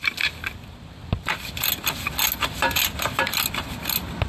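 Quarter-inch drive ratchet clicking in short, irregular strokes with light metallic clinks, as the stabilizer bar bushing bracket bolts are run in and snugged up.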